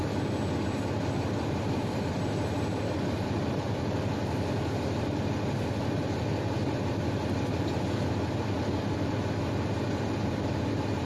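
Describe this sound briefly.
2012 NABI 416.15 transit bus's diesel engine running steadily at a constant speed, with a steady low hum and no revving.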